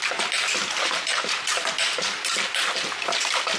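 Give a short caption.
Dishes and metal utensils clattering and clinking in dense, irregular strikes.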